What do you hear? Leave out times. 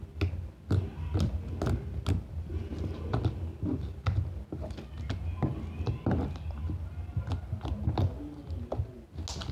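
Sticky slime being kneaded, pinched and pulled apart by hand on a tabletop, giving irregular sticky clicks and squelches. The slime is still very sticky.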